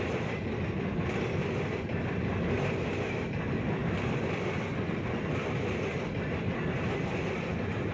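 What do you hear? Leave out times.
Empty CSX coal cars of a freight train rolling past at close range: a steady rumble and rattle, with the wheels clacking over the track again and again.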